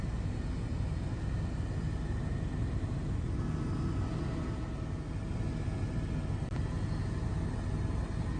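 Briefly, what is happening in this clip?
Helicopter engine and rotor in flight, heard from inside the cabin: a steady, loud rumble with faint thin tones above it.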